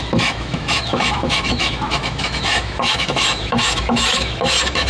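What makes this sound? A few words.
bamboo scraping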